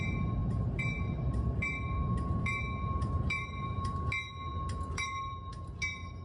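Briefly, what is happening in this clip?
NJ Transit commuter train arriving at a station platform.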